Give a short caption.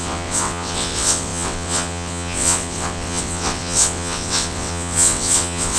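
Corn on the cob from a seafood boil being eaten close to the microphone: teeth nibbling kernels off the cob in many small, irregular clicks and crackles, with a few sharper ones now and then.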